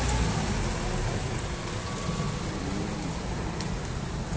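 Steady street background noise: road traffic with a constant hiss, and no single sound standing out.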